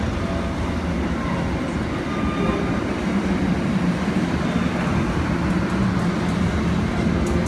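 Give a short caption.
Amtrak stainless-steel passenger coaches rolling past at departure speed.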